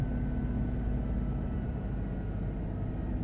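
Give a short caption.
MAN NG 313 articulated city bus heard from on board, its diesel engine running steadily.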